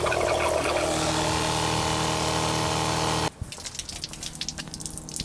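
A 12-volt water pump running with a steady hum while water sprays from a pull-out sprayer head into a stainless steel sink. About three seconds in this cuts off abruptly, giving way to quieter, irregular splashing of drain water falling from under the van onto concrete.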